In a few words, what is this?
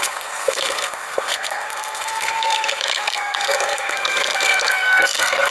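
cloth wiping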